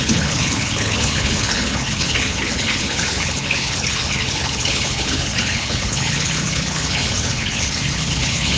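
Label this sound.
pouring water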